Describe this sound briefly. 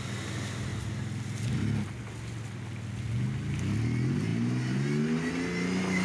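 Early Toyota 4Runner's engine pulling under load as it climbs out of a creek through a muddy rut.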